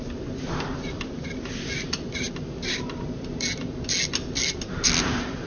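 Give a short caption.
Top cap of an Orion 9609BNWP fluoride electrode being screwed back on by hand.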